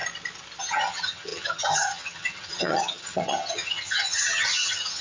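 Garlic-marinated shrimp sizzling and spitting in hot oil in a nonstick wok, with a spatula scraping and knocking against the pan several times. The crackle grows denser near the end.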